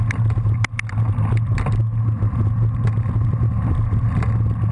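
Wind and road rumble on a bicycle-mounted action camera riding at race speed: a steady low rush with scattered clicks and rattles, briefly dropping out about half a second in.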